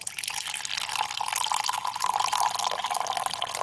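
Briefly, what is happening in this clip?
Liquid poured in a thin stream into a ceramic mug.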